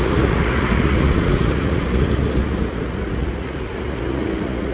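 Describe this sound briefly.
Motorcycle engine running under way, mixed with heavy low wind rumble on the bike-mounted camera's microphone.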